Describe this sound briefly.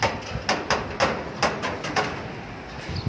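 Domestic pigeons cooing in low, repeated bursts.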